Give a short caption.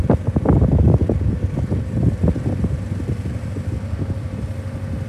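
ATV engine running steadily while a hydraulic timber crane on its trailer lifts and lays logs.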